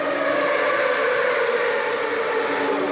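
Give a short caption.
Race motorcycle engines running at high revs on the circuit.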